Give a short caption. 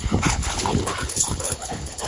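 A bullmastiff and a pit bull mix play-wrestling and chasing on grass.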